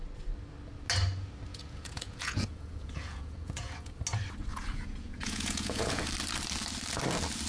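A few sharp knocks and clicks of kitchen work, the loudest a little over half a second in. Then, about five and a half seconds in, eggs start sizzling steadily as they fry in coconut oil in a frying pan, with a spatula stirring and scraping.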